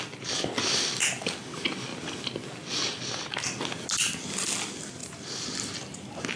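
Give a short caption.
A person biting and chewing a crisp veg taco: faint crunches and mouth clicks.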